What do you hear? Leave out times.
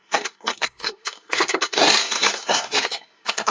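Small cosmetic packaging being handled.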